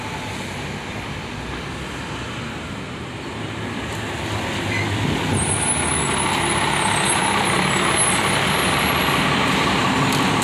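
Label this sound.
vehicle engine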